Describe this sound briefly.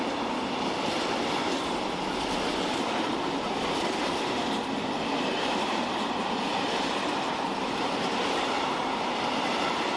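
Freight train of empty stake flat wagons rolling through at speed: a steady loud rumble of steel wheels on the rails with repeated clacking over the rail joints.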